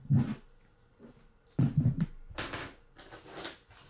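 Desk items being handled and set down: a few dull knocks followed by rustling, as one product is put away and the next is picked up.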